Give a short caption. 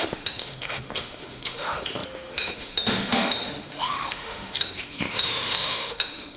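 Chopsticks and utensils clinking and scraping against ceramic plates during a meal, in irregular light taps.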